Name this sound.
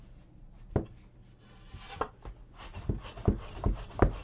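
kitchen knife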